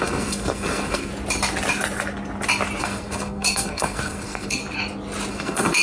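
Handling of a round handbag: light rustling with many small clicks and clinks, like its metal strap clip and hardware knocking, and a louder knock near the end. A faint steady hum sits underneath.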